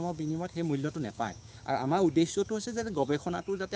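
A man talking, with short pauses between phrases.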